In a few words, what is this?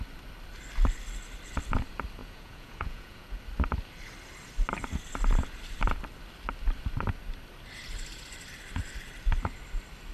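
footsteps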